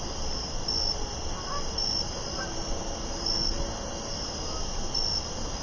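Crickets chirping in a steady, even rhythm over a low rumbling background noise.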